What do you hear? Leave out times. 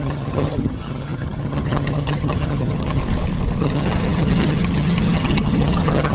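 Mountain bike on a dirt trail.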